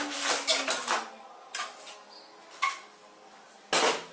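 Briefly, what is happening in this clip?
Packaging handled with clicks and rustles as a plastic display case is slid out of a cardboard box. Over it.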